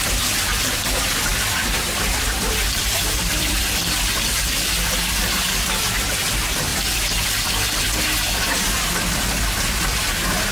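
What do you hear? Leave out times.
Running water splashing steadily while a cleaver pares a pineapple.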